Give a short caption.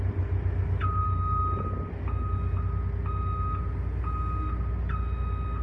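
Caterpillar excavator's diesel engine running as the machine tracks down off a lowboy trailer.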